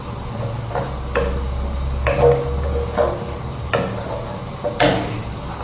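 Wooden spoon knocking against the side of a nonstick frying pan while stirring a mushroom cream sauce: a series of short, irregular knocks, about one a second.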